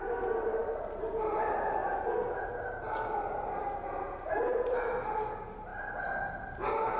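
Shelter dogs in kennels barking and yelping at once: a continuous din of many overlapping voices, swelling louder a couple of times.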